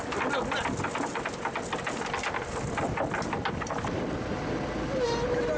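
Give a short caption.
Trawler's engine running steadily under men's voices calling out as the trawl net is handled on deck.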